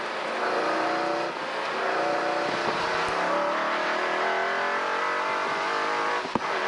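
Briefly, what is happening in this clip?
Classic race car engines passing on a circuit, their pitch rising and falling as they go through the gears.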